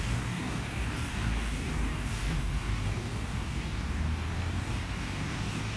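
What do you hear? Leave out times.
City buses passing and pulling away along a busy road, their engines rising in pitch as they accelerate, over a steady wash of traffic noise.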